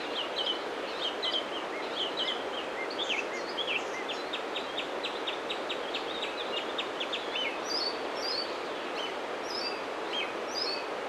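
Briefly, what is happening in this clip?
Several songbirds singing in woodland, rapid trills and scattered chirps over a steady background hiss.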